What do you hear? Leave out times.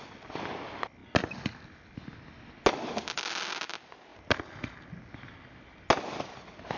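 Mad Ox Festival Balls firework tube shooting flaming balls one after another.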